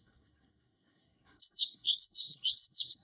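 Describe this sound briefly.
Cinereous tit (gelatik batu) singing: two loud bouts of quickly repeated whistled notes, each sweeping sharply down in pitch.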